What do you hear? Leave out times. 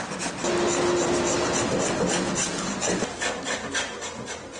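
A scorp cutting and scraping across a walnut seat in quick, repeated short strokes, with shavings tearing off the wood.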